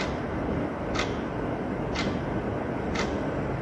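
Quartz wall clock ticking, one short tick of the second hand each second, four ticks in all, over a faint steady hiss.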